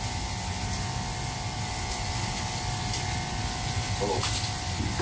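Water spraying from a handheld shower hose onto a wet cat's fur during a rinse, over the steady hum of a water pump.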